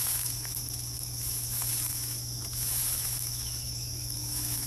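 Footsteps through woodland undergrowth, with a few brief crackles of leaves and twigs, over a steady low hum and a constant high insect drone.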